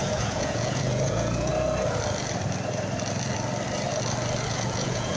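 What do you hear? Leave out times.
Motorcycle engine running steadily at low road speed, with road and wind noise, picked up by a phone mounted on the bike.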